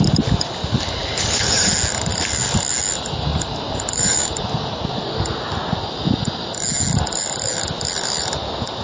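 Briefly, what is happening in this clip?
Fishing reel being cranked in spells, its gears and ratchet giving a high, rattling buzz that starts and stops several times.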